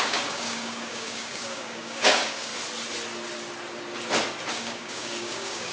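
Grocery packages being handled and set down on a floor: a few sharp knocks, the loudest about two seconds in, with plastic packaging rustling between them over a faint steady hum.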